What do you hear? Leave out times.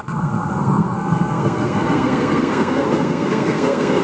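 KRL Commuter Line electric train approaching around a curve and passing close by.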